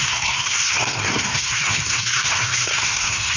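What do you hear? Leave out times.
Water gushing steadily from a white PVC outlet pipe and splashing onto wet, muddy ground. The water is pumped up by a 0.5 HP submersible pump from a 60 m bored well.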